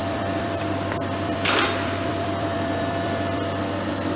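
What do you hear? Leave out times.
CNC router vacuum table's pump running with a steady drone. A few sharp knocks and two short runs of quick ticks come from sheets being handled on the table.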